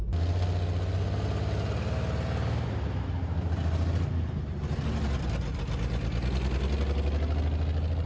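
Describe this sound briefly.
1956 Chevrolet truck's 235 inline six-cylinder engine running while the truck is driven, heard from inside the cab as a steady low rumble.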